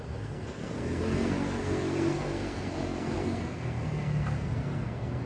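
A motor vehicle's engine hum swells about half a second in and eases off again, as when a vehicle passes close by, and a steadier low hum carries on after it.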